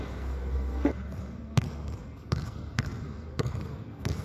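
Basketball bouncing on a hard gym floor, about eight separate bounces as it comes down from a shot and is dribbled. The loudest bounce comes about half a second in.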